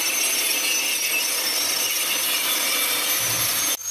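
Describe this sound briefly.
Electric angle grinder running against the rusted steel of a truck chassis frame, a steady high whine that dips in pitch as the disc is pressed in. It runs in two long stretches.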